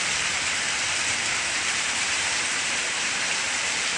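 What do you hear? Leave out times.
Steady rain falling on banana plants, an even hiss with no break.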